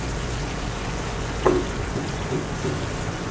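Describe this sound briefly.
Soy-braised beef (jangjorim) simmering and reducing in a frying pan: a steady bubbling sizzle.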